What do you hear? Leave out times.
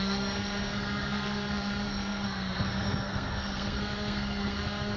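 Q450 quadcopter's brushless motors and propellers droning steadily, heard from the camera on board.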